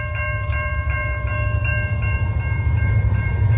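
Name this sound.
crossing bell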